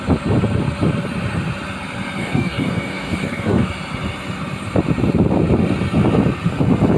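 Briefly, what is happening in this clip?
Heavy hydraulic excavator engines running steadily during a lift.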